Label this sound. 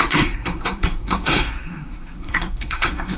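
ratchet wrench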